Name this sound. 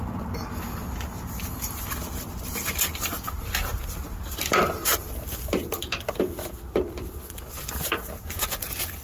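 air line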